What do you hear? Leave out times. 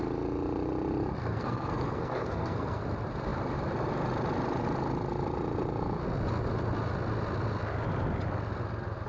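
Small motorcycle engine running under way, with wind rushing over the bike-mounted microphone.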